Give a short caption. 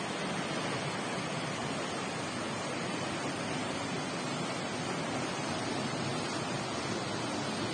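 Steady rush of flowing water, an unbroken even hiss with no change in level.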